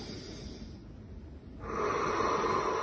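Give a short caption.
A woman breathing deeply and slowly: two long, soft, breathy exhales through an open mouth on a whispered "haa", with a hissing in-breath between them.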